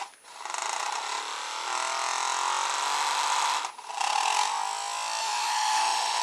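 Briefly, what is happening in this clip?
Small low-current DC motor salvaged from a solar garden ornament, running on solar-panel power through a radio-control receiver.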